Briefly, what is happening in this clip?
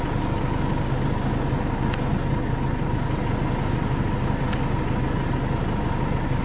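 An engine running steadily at idle, a constant hum, with a few faint clicks.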